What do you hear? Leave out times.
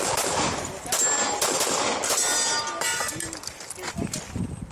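Handgun shots fired in quick strings with short pauses between, during a timed USPSA stage run; some hits leave steel targets ringing with a short metallic clang.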